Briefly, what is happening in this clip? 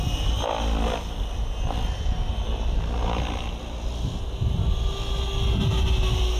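Align T-Rex 760X electric RC helicopter flying at low head speed, its rotor and motor giving a steady hum that swells and fades as it passes back and forth. Heavy wind buffeting on the microphone rumbles underneath.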